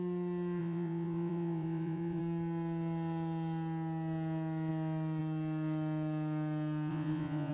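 STH-10 tornado siren sounding a steady, low wail with many overtones, its pitch sinking slowly.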